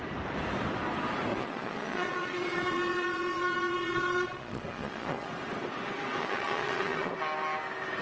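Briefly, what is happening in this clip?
Heavy trucks driving slowly past with their diesel engines running, sounding air horns.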